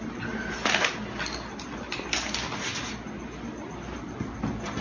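Paper rustling and light handling sounds as books and notebooks are moved and their pages lifted, in short bursts about half a second in and again near the middle.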